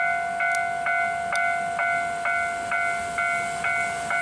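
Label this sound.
level crossing bell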